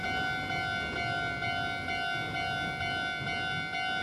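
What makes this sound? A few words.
level crossing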